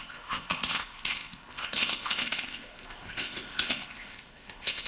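Two marbles rolling down a plastic marble run, giving irregular clicks and rattles as they drop through the tubes and knock along the curved track pieces.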